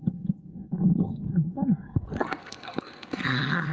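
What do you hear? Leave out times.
Muffled underwater gurgling and sloshing heard through a camera's waterproof housing, with scattered clicks and knocks.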